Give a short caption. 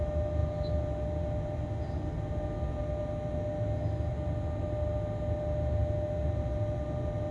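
A freight train's locomotive heard from inside the cab while running along the line.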